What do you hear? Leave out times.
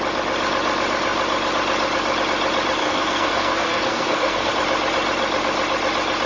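Freshly rebuilt Cummins 8.3 six-cylinder turbo diesel running steadily on a run-in stand during its break-in after the rebuild. It holds one even speed throughout, with no revving.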